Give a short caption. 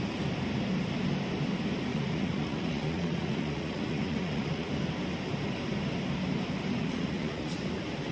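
Steady, even rushing noise with a low hum beneath it and no distinct events.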